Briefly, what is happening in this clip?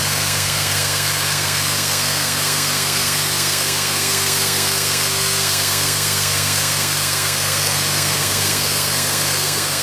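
Touchless automatic car wash spraying a car: steady hiss of high-pressure water jets from the moving gantry arm over a steady low machine hum.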